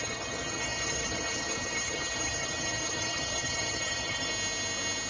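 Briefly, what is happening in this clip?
AC TIG welding arc on thin aluminium.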